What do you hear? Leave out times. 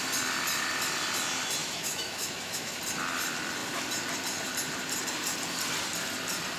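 Woodworking machine running and cutting wood: a loud, steady, dense noise with a low hum that comes and goes.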